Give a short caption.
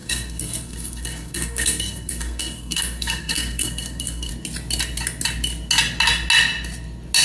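A metal utensil tapping and scraping against the inside of a jar as thick beaten egg, sugar and margarine batter is scraped out into a bowl.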